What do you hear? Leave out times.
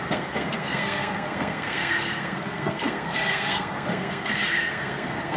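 POSCH SmartCut automatic firewood saw at work.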